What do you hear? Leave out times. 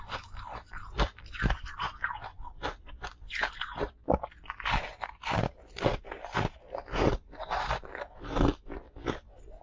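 Close-miked biting and chewing of frosted moulded ice pieces: a dense, continuous run of crisp cracks and crunches as the ice breaks between the teeth.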